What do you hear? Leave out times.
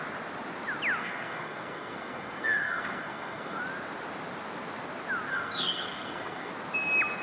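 Mountain stream rushing over rocks in a steady wash of water noise.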